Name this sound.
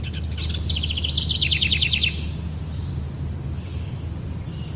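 insect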